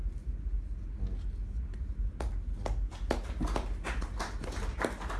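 Brief, light applause from a small audience: scattered handclaps start about two seconds in and die away near the end, over a steady low hum.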